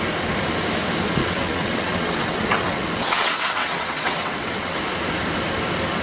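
A steady rushing noise, with a few faint clinks from wire-mesh crate panels being handled.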